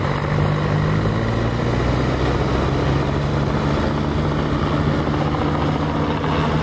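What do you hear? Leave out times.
New Holland T4 110 tractor's diesel engine running steadily while its wide flotation tires churn and splash through pond water.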